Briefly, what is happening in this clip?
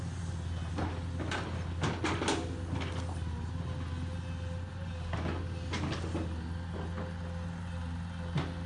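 Diesel engine of a Sunward SWE210ELR long-reach excavator running steadily while it digs in mud.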